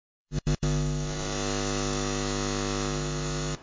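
Electrical hum with many overtones, coming in after two short blips about half a second in, holding steady, then cutting off suddenly just before the end.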